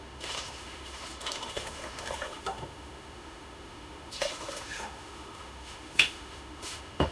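Liquid trickling and splashing as it is poured into a plastic measuring jug, in uneven spells, followed by a few sharp knocks near the end.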